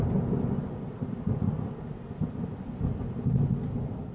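A deep rolling rumble, like thunder, loudest at the start and dying away over a few seconds, with a couple of swells along the way.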